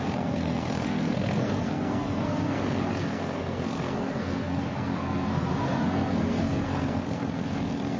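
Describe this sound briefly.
Small single-cylinder engines of two quarter-midget race cars running at racing speed around a small oval, a steady engine drone whose pitch wavers slightly as the cars go around.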